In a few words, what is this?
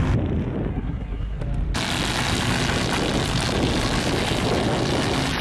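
car engine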